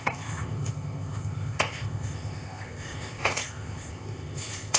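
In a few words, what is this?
utensil on pan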